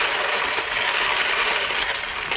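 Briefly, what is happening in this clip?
Loose 9mm brass cases clattering and jingling against each other as they churn in the case sorter's feed hopper, a dense continuous metallic rattle.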